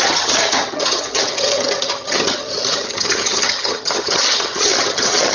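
Envelope being torn open and handled: irregular rustling, crinkling and tearing of the paper.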